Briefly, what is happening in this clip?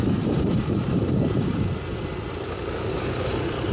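Vehicle engine running in a low gear, holding the vehicle back as it rolls down a slippery muddy dirt slope, its rumble uneven under a steady hiss.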